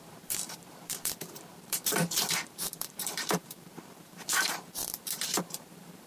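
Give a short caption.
Scissors snipping apart a strip of small rhinestone trim: a run of faint, irregular snips and clicks.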